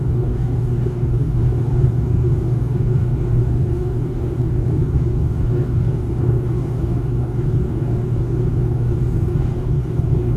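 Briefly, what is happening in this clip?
Steady low hum, with a few faint ticks.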